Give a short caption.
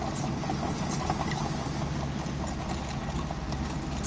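Small diesel bulldozer engine running steadily.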